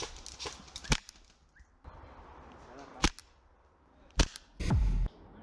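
Airsoft rifle firing three single shots, each a short sharp crack, the second about two seconds after the first and the third a second later. A brief dull thump follows the last shot.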